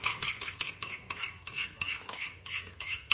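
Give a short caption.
Egg being beaten briskly in a ceramic bowl.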